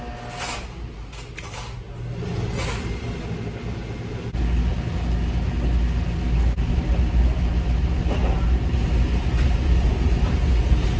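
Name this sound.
machine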